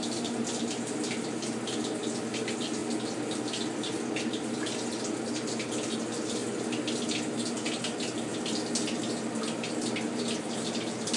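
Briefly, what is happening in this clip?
Tap water running steadily into a darkroom sink.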